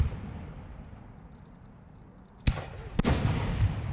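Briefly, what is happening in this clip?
Aerial firework shells bursting at close range.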